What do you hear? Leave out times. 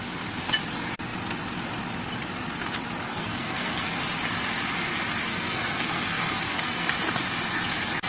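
Steady sizzle of onions, meat and strips of vegetables frying in a pot, with scattered sharp clicks and scrapes of a wooden spatula against the pot as they are stirred.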